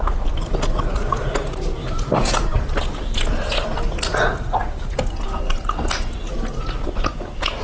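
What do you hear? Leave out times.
Two people eating rice and curry with their hands: chewing and wet mouth smacks.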